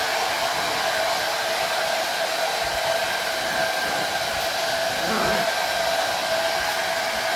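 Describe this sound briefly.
Hair dryer running steadily at one setting: a constant rush of air with a steady hum.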